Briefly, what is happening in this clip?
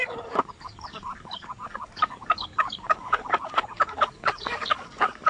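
A feeding flock of chickens and Muscovy ducks: chickens clucking, with a dense run of quick clicks and snips as bills pick at the grass and the odd short call.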